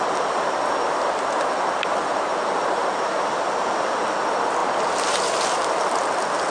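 A steady, even rush of outdoor background noise in woodland, with one sharp click about two seconds in and a brief rustle of leaves and branches near the end.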